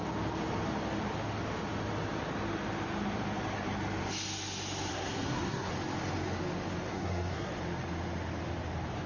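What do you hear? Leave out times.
Vintage trucks and buses driving slowly past, their engines running steadily.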